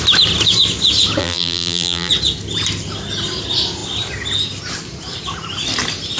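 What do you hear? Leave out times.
Ducklings peeping.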